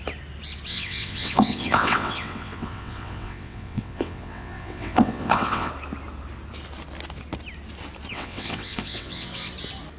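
Cricket ball being hit with a bat in batting practice: sharp knocks come in pairs about a third of a second apart, twice, with a third pair starting near the end.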